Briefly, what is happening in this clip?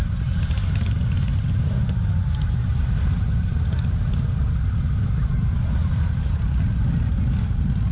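Engines of a large group of cruiser motorcycles running together as they roll slowly in a pack, making a steady low rumble.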